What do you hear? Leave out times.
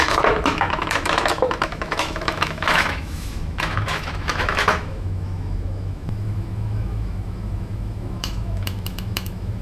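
Clear plastic blister packaging crinkling and crackling as it is handled and opened, in two long stretches.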